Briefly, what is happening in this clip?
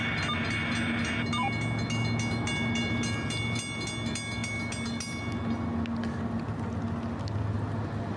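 Railroad grade-crossing bell ringing rapidly while the crossing gate arm lowers.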